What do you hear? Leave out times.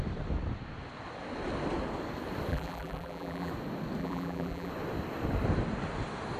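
Whitewater rapids rushing and splashing around a kayak, heard close on the camera's microphone with a low rumble.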